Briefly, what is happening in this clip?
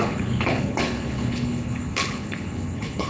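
Badminton rackets striking a shuttlecock in a rally.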